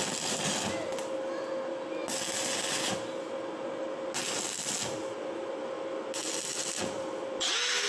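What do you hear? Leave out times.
Stick-welding arc crackling in four short bursts as a steel rod is tack-welded, over a steady hum.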